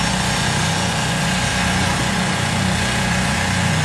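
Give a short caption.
LC-130 Hercules turbine engine noise running steadily on the ice: a held whine made of several steady tones over a dense low rumble.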